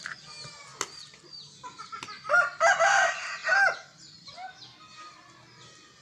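A rooster crowing loudly about two seconds in, over small birds chirping.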